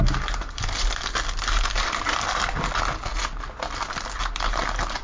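Shiny foil wrapper of a hockey trading-card pack crinkling and tearing as it is peeled open by hand, a steady run of small crackles. The wrapper splits apart very easily.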